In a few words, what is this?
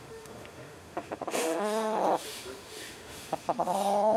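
chicken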